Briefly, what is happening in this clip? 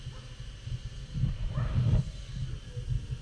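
Doosan Lynx 220LMC CNC lathe turning a 7075 aluminium part under flood coolant: a steady hiss and low hum.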